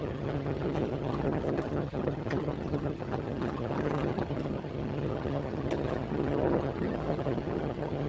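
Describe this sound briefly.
Wind buffeting the microphone over the rumble of a pickup truck driving on a rough dirt road, heard from its open back, with occasional knocks and rattles.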